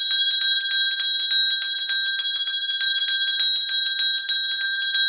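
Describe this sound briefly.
A high-pitched bell ringing rapidly and continuously.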